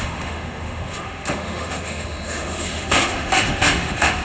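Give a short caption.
Heavy machinery at a demolition site: a steady low diesel drone from the excavators.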